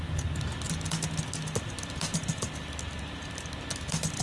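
Typing on the keyboard of a white MacBook: uneven keystrokes, a few of them sharper and louder than the rest.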